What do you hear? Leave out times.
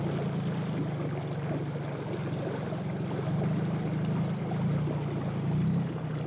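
Small canal boat's engine running at a steady cruising drone, swelling slightly a couple of times, with a rush of wind and water beneath it.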